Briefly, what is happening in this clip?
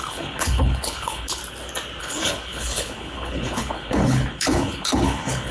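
Close-miked chewing and eating sounds: irregular small clicks, smacks and crunches of someone eating.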